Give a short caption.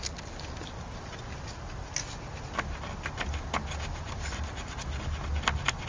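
Twisted fibre rope being wrapped and pulled tight around a charred wooden pole, rasping and crackling against the flaky bark.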